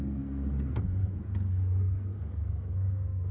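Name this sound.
outboard motor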